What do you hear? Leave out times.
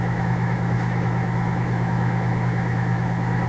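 A quiet, steady low hum over faint hiss: room tone.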